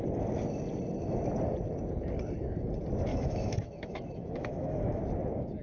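Wind buffeting the microphone: a loud, steady rumble. A few sharp clicks and knocks come in around three and a half to four and a half seconds in.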